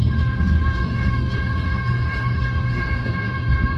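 Low, steady rumble of approaching freight locomotives running light. About a quarter second in, a railroad bell starts ringing, struck about three times a second.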